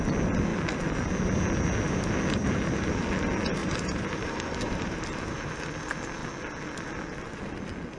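Rolling noise of a homebuilt electric unicycle's tyre on asphalt, heard close to the wheel: a steady low rumble with wind, a faint high steady tone and small clicks. It slowly fades out over the second half.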